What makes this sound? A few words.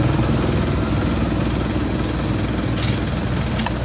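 vehicle engine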